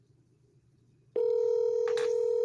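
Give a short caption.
Telephone ringback tone of an outgoing call that has not yet been answered.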